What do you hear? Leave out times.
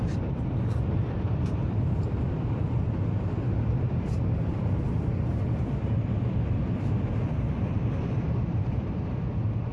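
Steady low rumble inside a Shinkansen bullet-train car running at speed, with a few faint clicks.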